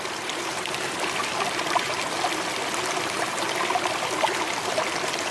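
Running water like a small stream: an even rush with scattered small trickling ticks.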